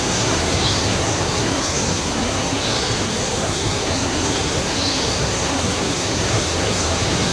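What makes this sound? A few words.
birds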